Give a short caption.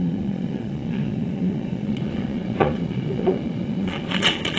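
Hands handling small plastic glue tubes and their packaging: a few light clicks.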